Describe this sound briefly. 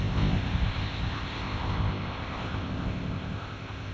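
Small surf breaking on a sandy shore, with wind buffeting the microphone in a low rumble.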